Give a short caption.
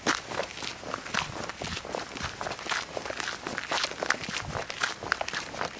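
Footsteps of a hiker walking at a steady pace on a gravel and dirt trail.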